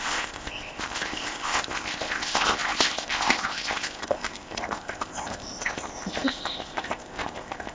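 Irregular splashing and crackling steps through shallow meltwater puddles and wet leaf litter, as a dog and a walker wade along a flooded forest floor; busiest from about one and a half to three and a half seconds in.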